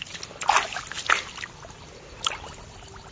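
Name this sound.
water splashing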